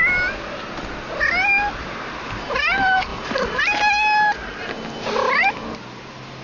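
Black-and-white street cat meowing five times in short rising calls; the fourth meow is longer and held.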